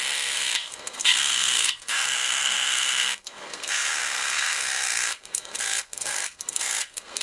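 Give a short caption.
Handheld power driver running bolts on a tractor's front planetary hub.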